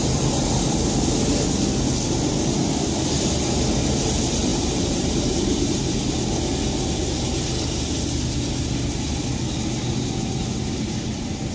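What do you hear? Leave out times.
Freight cars of a passing train rolling by: a steady rumble and clatter of steel wheels on rail that slowly fades as the locomotives draw away.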